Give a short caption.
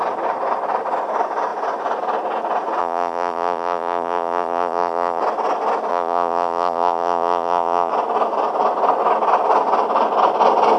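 Narrow gauge steam train running with a fast, even beat. It grows steadily louder as it comes closer.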